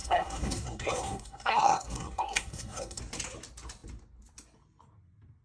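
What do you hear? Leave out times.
French bulldog whining and barking excitedly, its paws scrabbling and tapping against a glass storm door.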